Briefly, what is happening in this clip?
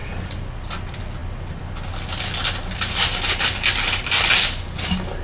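Wooden-handled clay sculpting tools clicking and scraping against each other and the tabletop as they are handled.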